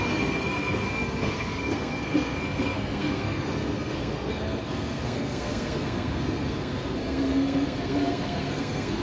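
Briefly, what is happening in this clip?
Electric passenger train running: a loud, steady rumble with a high whine over it, and lower tones that slowly rise and fall in pitch as the train's speed changes.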